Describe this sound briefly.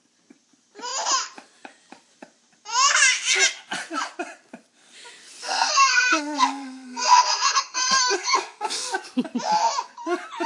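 A baby laughing in repeated bursts.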